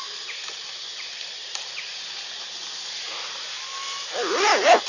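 A brief raspy animal call with wavering pitch, a little after four seconds in. Under it runs a steady background hiss with a thin high steady tone, and there are two short soft chirps earlier.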